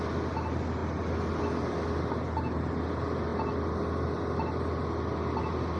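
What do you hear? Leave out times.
Traffic running at a signalled intersection.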